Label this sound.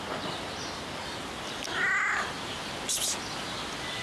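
cat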